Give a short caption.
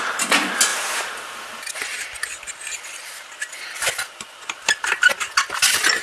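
Light metallic clicks and clinks of small metal horn parts and hand tools being handled, spaced irregularly, some ringing briefly.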